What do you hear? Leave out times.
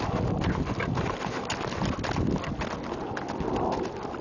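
Hoofbeats of an Anglo-Hispanic mare on dry dirt ground.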